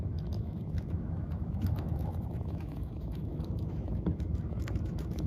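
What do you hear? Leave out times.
Long-haired Syrian hamster gnawing and crunching a slice of raw carrot: an irregular run of small, crisp clicks.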